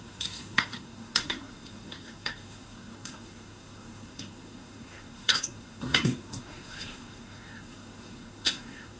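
Scattered small clicks and taps of metal pliers working inside a small pot, with a louder knock about six seconds in as the pliers are set down on the bench. A steady low hum runs underneath.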